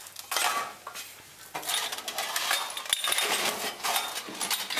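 Loose metal unit-injector parts, springs and valve pieces, clinking and rattling in a stainless-steel tray as the tray is slid and handled into a metal tool-cabinet drawer. Irregular clatter with many short sharp clinks and scrapes.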